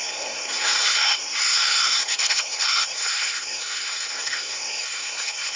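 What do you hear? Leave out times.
Gouge cutting into a spinning cherry wood bowl blank on a Record Power lathe: a continuous scraping hiss of shavings being taken, over the steady hum of the lathe.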